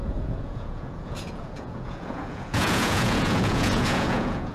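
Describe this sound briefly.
Hidromek 390 excavator's Isuzu six-cylinder diesel running steadily under a faint steady whine. Loud noisy bursts of soil and rock being scooped and dumped into a truck come several times.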